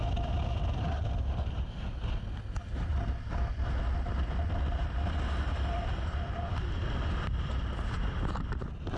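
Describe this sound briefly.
Motorcycle riding at road speed, heard as heavy wind rumble on the camera microphone over engine and road noise.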